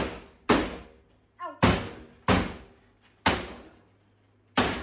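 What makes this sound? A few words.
hammer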